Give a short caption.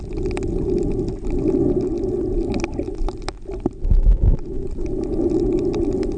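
Muffled rushing and sloshing of shallow reef water heard underwater, swelling and ebbing.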